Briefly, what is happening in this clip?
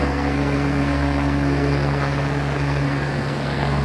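Helicopter overhead, lifting a wrecked helicopter slung beneath it on a long line: a steady rotor beat with engine noise.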